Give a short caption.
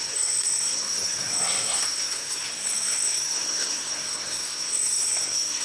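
Insects calling.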